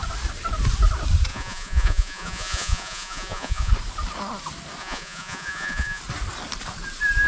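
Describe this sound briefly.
Chickens clucking.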